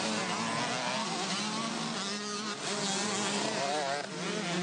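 Motocross bike engine revving up and down hard as the rider works the throttle through the track, with the pitch rising and falling every second or so and more bikes running behind it.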